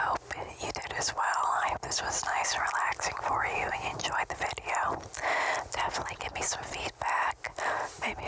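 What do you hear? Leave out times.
A woman whispering unintelligibly close to the microphone.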